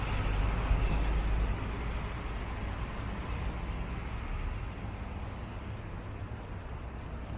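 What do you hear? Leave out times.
Street traffic.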